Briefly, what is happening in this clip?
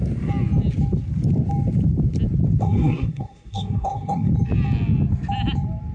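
A metal bell hung on a camel's neck clinks on one pitch in repeated clusters as the animal moves, among a herd of camels and goats.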